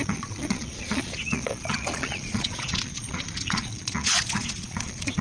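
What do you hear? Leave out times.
A mallard hen and her ducklings calling.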